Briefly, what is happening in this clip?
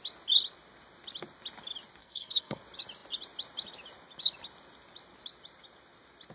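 A brooder full of baby chicks peeping without a break: many short, high cheeps overlapping, with a few louder ones now and then.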